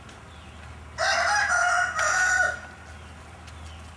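A rooster crowing once, starting about a second in and lasting about a second and a half, in three linked parts.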